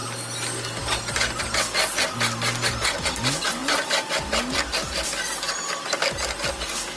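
Hand brush scrubbing rusty steel-wire fan guards: quick, repeated scraping strokes, several a second.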